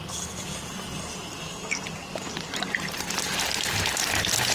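Water from an outdoor tap starts running out of a pipe end and splashing onto plants and ground. It sets in about halfway through and grows steadily louder to a splashing gush.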